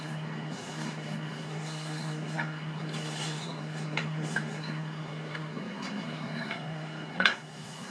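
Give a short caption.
A motor hums steadily throughout.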